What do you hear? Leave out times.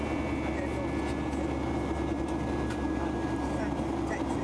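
Boeing 737-800 cabin noise heard beside its CFM56-7B turbofan engine during the climb: a steady engine rumble with several high whining tones.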